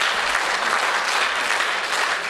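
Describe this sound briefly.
Audience applauding.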